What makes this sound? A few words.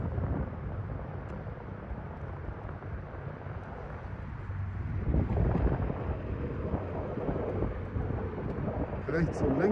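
wind noise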